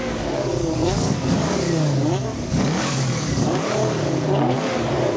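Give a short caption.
Car engines revving again and again, their pitch rising and falling.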